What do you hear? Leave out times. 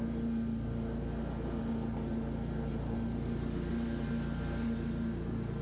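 Stand-on zero-turn lawn mower running steadily while mowing, its engine and spinning blades making a constant even drone with a steady hum.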